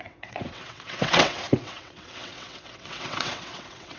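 Shiny gold gift-wrap crinkling and tearing as a present is unwrapped by hand. The loudest rip comes about one and a half seconds in.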